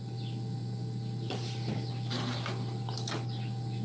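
Steady low hum of room or equipment noise, with a few faint short clicks scattered through it.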